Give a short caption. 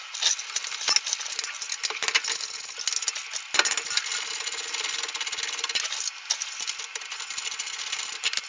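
Fast-forwarded, sped-up sound of a ratchet wrench working the brake caliper bracket bolts: rapid clicks and small metal clinks over a hiss, thin and with almost no low end.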